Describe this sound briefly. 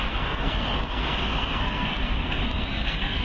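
A cut of railway tank cars and covered hoppers rolling slowly past behind a yard switcher, a steady rumble with the wheels clicking over rail joints.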